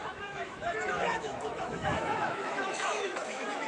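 Several people talking and calling out, their voices overlapping.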